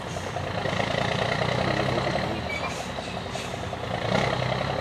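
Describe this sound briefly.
Diesel engine of a MAN 8x8 trial truck running at low revs as it crawls over rough ground, swelling louder several times as the driver gives it throttle, with a few short clunks.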